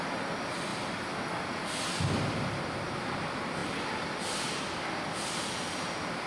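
Steady din of heavy military trucks' diesel engines while they manoeuvre, with four short air-brake hisses and a low thud a little over one and a half seconds in.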